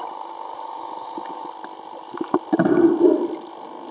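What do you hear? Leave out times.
Muffled underwater ambience picked up by a submerged camera.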